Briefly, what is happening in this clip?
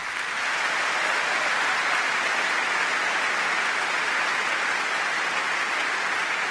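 A large arena audience applauding.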